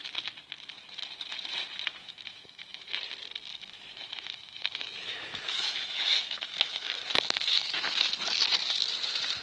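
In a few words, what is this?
snow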